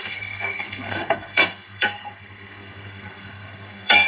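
A nonstick kadai clanking on a gas stove's burner grate as it is set down and shifted. There are four sharp, ringing metal knocks, the loudest near the end.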